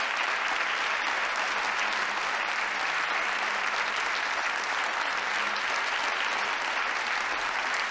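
Large audience applauding steadily in a hall, a standing ovation.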